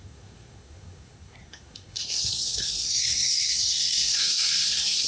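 An adhesive Chalk Couture silkscreen transfer, wet with chalk paste, being peeled off a magnetic chalkboard. A steady peeling hiss starts about one and a half seconds in and carries on for a few seconds.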